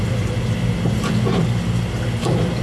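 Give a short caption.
Kitchen knife striking a plastic cutting board as gizzard shad are cut up.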